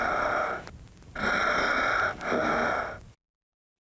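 Raspy, breathy vocal sound, like hoarse gasps, heard three times. The last one cuts off suddenly.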